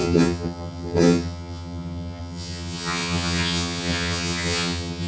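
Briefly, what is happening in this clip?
A few sharp knocks and clatters of things being handled at a kitchen sink.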